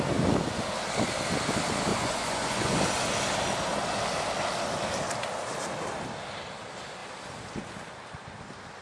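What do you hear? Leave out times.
Articulated lorry driving past close by.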